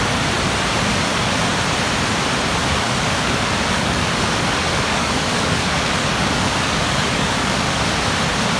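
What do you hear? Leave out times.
The Potomac River's Great Falls: whitewater rapids pouring and churning over rocks, a steady, unbroken rush of water.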